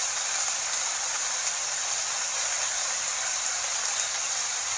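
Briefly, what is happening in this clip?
Steady rain sound, an even hiss, with a few faint short ticks over it now and then.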